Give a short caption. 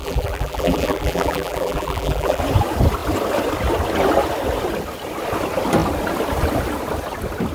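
Water washing along the hull of a Drascombe Lugger sailing boat running downwind through a light chop, with gusty wind buffeting the microphone.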